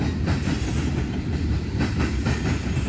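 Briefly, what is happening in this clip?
Freight cars of a manifest train rolling past close by: a steady, loud rumble of steel wheels on the rails, with frequent clicks and clatter from the wheels and cars.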